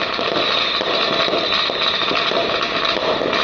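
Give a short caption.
A 111-shot consumer fireworks cake firing, a rapid, unbroken run of launch shots and aerial bursts.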